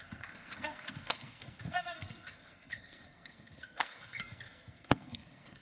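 A badminton doubles rally: rackets strike the shuttlecock in a string of sharp cracks, the loudest about four and a half seconds in. Shoes squeak in short chirps on the court floor about one and a half seconds in.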